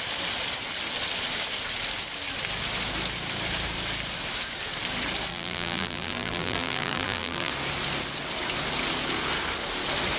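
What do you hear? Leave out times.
Steady rush of water splashing down a rock-pile fountain.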